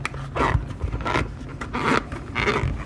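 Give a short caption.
Soaked leather being pressed, rubbed and folded by hand to wet-form it around a tin.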